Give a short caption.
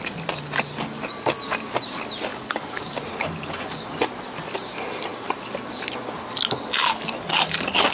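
Close-miked crunching bites and chewing of battered fried shrimp, with crisp crackles throughout.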